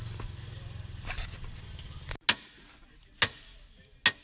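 A side-by-side UTV engine idling with a low rumble, cutting off about two seconds in; then a hammer strikes metal on the UTV's front suspension A-arm, about once a second, three or four blows.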